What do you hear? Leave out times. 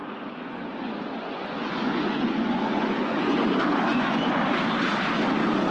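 Dassault Falcon 7X three-engine business jet passing on landing.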